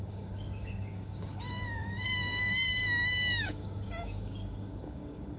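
A kitten gives one drawn-out, high meow of about two seconds during rough play-fighting, holding a steady pitch before breaking off sharply. A few faint short squeaks come before and after it.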